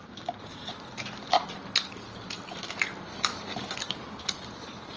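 Close-up crunchy chewing of crispy air-fried lechon kawali (deep-crisp pork belly with crackling skin), with irregular sharp crackles several times a second as the skin breaks between the teeth.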